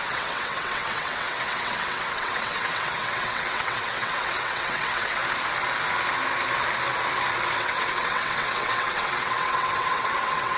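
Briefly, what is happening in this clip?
HO scale model train running on the layout: a steady whirring hiss of the motor and wheels on the track, with a faint steady whine, slowly growing louder.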